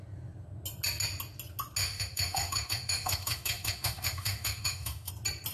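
A spoon beating raw eggs in a bowl, clicking against the bowl in a fast, even rhythm of about six strokes a second. It starts about a second in.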